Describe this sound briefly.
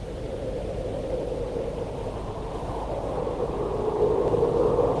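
Lo-fi black metal rehearsal tape: a hissing, noisy drone with a faint steady tone in it, slowly growing louder.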